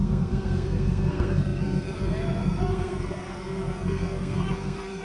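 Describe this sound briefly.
A ski boat's engine running slowly close by, a steady low hum.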